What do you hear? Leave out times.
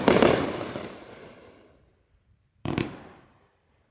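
Consumer firework cake (Raccoon Fireworks' Tiger Curse) firing six single shots.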